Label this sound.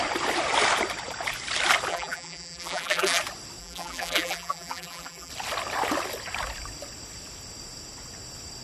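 water splashing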